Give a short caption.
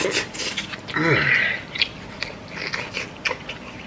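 Close-up chewing and lip-smacking of a person eating a big mouthful of chicken and lamb over rice, short wet clicks throughout.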